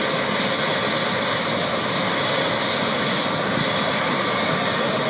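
Bell helicopter running on the ground with its turbine engine and rotors turning: a steady rush of rotor and engine noise with a thin, high, steady turbine whine over it.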